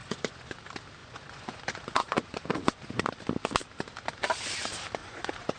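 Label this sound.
cooking tin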